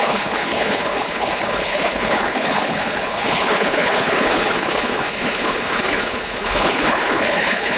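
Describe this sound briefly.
Oxy-acetylene torch flame hissing steadily as it heats metal held in a vise.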